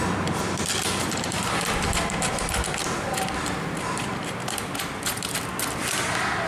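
Irregular small metallic clicks and rattles as a handlebar clamp and its bolts are worked around a brush cutter's aluminium shaft by hand.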